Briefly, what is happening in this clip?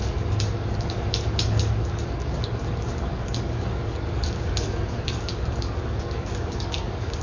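Rain falling steadily, with drops dripping and splattering close by as irregular sharp ticks over a constant hiss of water.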